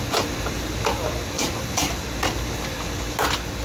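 Plastic lower valance being pressed into a Toyota Tacoma's front bumper: about half a dozen sharp, irregular plastic clicks as its clips snap into place, the loudest near the end.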